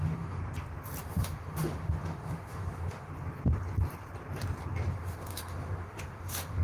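Close-up chewing of crisp raw green onion and lettuce, with many small crunchy clicks, and two dull thumps about three seconds in.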